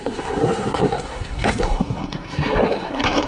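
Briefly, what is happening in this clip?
Kayak paddle dipping and pulling through the water, with irregular splashes and drips from the blades.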